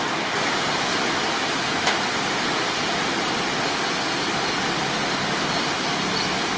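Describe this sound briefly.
Steady, even outdoor background hiss.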